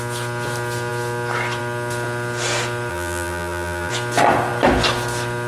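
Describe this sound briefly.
Steady electric hum of a table saw's motor running.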